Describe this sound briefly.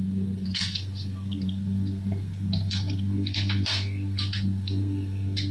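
Light, irregular metallic clicks and taps as a plastic timing chain guide and its bolt are fitted by hand against the timing chain of a 2.2 L Ecotec engine, with three sharper clicks standing out, over a steady low hum.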